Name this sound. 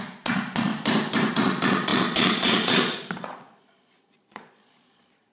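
grout saw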